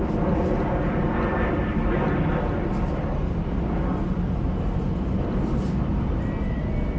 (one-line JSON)
{"title": "Oakland Harbor, CA, USA - Middle Harbor Shoreline Park", "date": "2016-01-13 16:15:00", "description": "Recorded with a pair of DPA 4060s and a Marantz PMD 661", "latitude": "37.80", "longitude": "-122.33", "altitude": "2", "timezone": "America/Los_Angeles"}